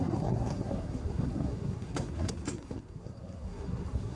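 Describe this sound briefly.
Wind buffeting the microphone of a moving bicycle, with a few sharp clicks.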